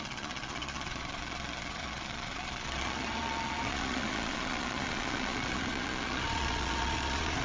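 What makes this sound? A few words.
backhoe engine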